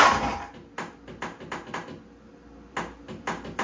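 A riding mower's electric starter whirs briefly and dies away, then clicks, a few scattered at first and from about three seconds in a steady run of about four or five a second, without the engine turning over or catching: the owner fears the starter has failed.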